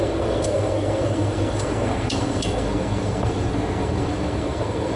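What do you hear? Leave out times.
Water simmering in a stainless steel pot used as a water bath around a bowl, a steady low bubbling with a few light clicks.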